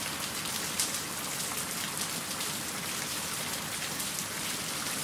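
Steady rain falling: an even, faint hiss with fine scattered drop ticks.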